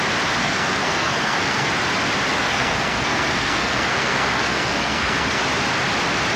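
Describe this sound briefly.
Loud, steady plastic bottle recycling machinery noise.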